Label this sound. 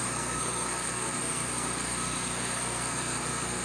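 engine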